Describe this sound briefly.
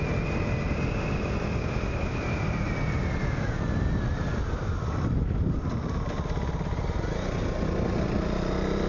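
KTM Duke 390's single-cylinder engine running under way.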